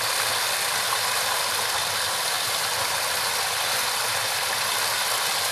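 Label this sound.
river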